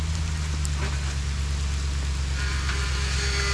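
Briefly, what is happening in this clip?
A 4x4's engine running steadily and hard.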